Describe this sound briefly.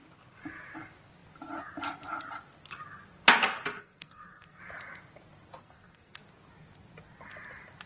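Utensil knocking and clinking against a nonstick frying pan.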